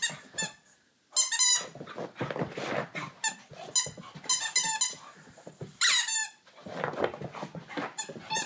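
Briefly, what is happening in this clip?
Rubber squeaky toy being chewed by a wheaten terrier puppy, giving rapid runs of short high squeaks broken by a few brief pauses.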